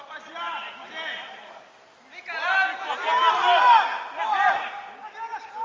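Men's voices talking and calling out, too indistinct for words to be made out, busiest and loudest from about two and a half to four and a half seconds in.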